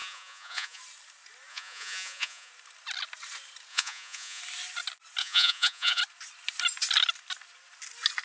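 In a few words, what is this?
aerosol spray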